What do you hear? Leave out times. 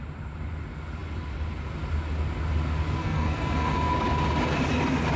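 V/Line VLocity diesel multiple unit approaching and passing close, its diesel engines giving a low drone that grows steadily louder as it nears.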